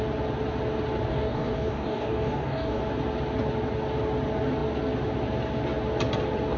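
Steady hum of an electric fan or appliance motor, a constant tone over an even hiss, with one faint light click about two-thirds of the way through.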